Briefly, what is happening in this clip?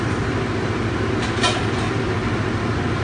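Steady low hum and rushing noise.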